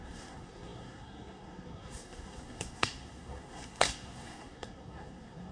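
Dry twigs snapping in the woods: a few sharp cracks in the second half, two close together about three seconds in and the loudest about a second later.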